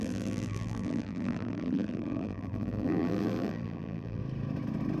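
Dirt bike engine running under throttle while riding, the revs rising and falling. A higher rev climbs about three seconds in and drops away again shortly after.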